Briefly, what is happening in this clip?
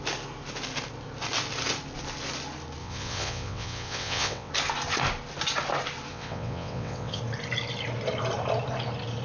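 Kitchen prep sounds.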